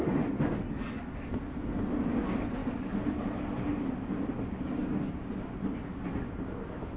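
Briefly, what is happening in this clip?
Tokyu 5050 series 4000-number electric train running, heard from inside the car: a steady rumble of wheels on rail.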